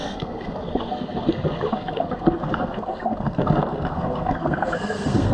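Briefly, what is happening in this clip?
Scuba diver breathing underwater through a Mares Rover regulator.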